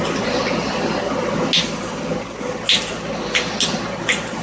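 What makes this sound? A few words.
lock pick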